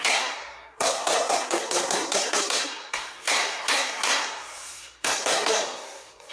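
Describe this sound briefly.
Soft-faced mallet striking a plastic tapping block against the edge of a LifeProof vinyl floor plank.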